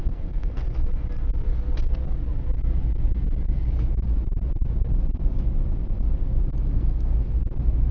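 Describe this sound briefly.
Cabin noise of a Metro-North M7 electric commuter train running at speed: a loud, steady low rumble.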